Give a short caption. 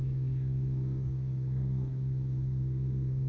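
Motorboat engine running steadily under load while towing a rider, a constant low drone over a rumble.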